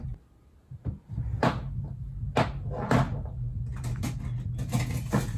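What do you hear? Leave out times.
A scatter of small, sharp clicks and taps: a few single ones.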